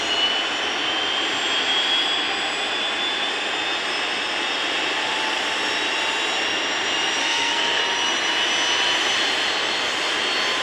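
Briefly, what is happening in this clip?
Turbofan engines of a twin rear-engined business jet whining on the ground.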